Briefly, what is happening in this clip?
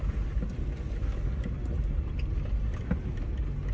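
Off-road 4x4 engine running steadily at low revs while crawling a rocky trail, with frequent sharp clicks and rattles from stones and loose gear.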